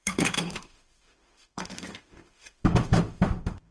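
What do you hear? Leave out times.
Irregular clinks, knocks and clatter of metal and plastic parts and hand tools as a water pump's electric motor is taken apart by hand, its plastic fan and cover pried off and set down.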